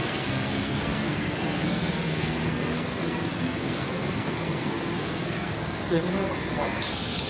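Busy city street ambience: a steady mix of passers-by's voices and traffic noise, with no voice standing out.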